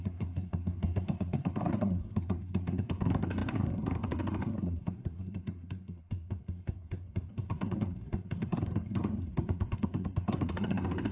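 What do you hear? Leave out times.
Modified Yamaha Y15ZR single-cylinder fuel-injected motorcycle engine (65 mm big-bore build) idling with a lumpy, pulsing "bobok-bobok" beat likened to a helicopter.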